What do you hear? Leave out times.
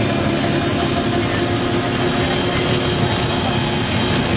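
MCW Metrobus's Cummins diesel engine running steadily at a constant pitch.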